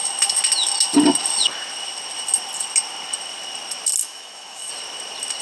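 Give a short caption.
Village chickens cheeping and clucking.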